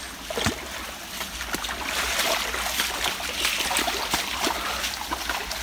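Footsteps wading through a shallow, stony stream: irregular splashes and sloshes of feet in ankle-deep water, over a light hiss of running water.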